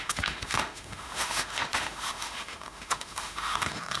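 Pages of a paperback graphic novel being turned by hand: a run of quick paper flicks and rustles, thickest in the first couple of seconds, then scattered.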